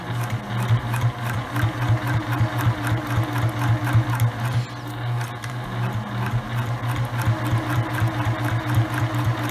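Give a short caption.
Electric domestic sewing machine running steadily without pause, stitching a long straight seam.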